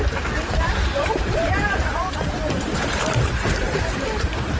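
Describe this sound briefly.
Wind buffeting the microphone over open sea, a low uneven rumble, with faint distant voices of people in the water now and then.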